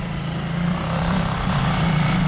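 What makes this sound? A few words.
engine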